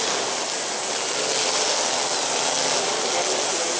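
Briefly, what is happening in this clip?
Steady outdoor hiss with a faint wavering hum underneath, unchanging throughout.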